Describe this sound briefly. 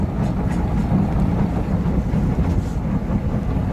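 A boat's engine running steadily with a low rumble, with wind buffeting the microphone.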